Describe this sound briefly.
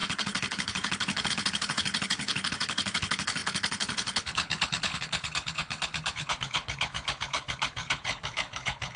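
Homemade six-cylinder solenoid engine running: copper coils, pulsed by a driver circuit, pull magnet pistons in syringe cylinders to turn a bent-wire crankshaft.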